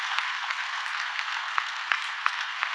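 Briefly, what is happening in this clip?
A large audience applauding steadily, a dense patter of many hands clapping that slowly tapers off.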